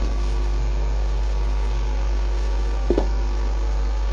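Steady electrical mains hum on the recording, with one short click about three seconds in.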